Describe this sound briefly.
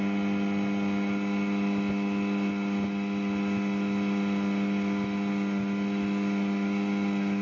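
Small two-stroke outboard motor running.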